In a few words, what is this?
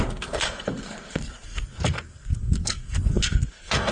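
nail gun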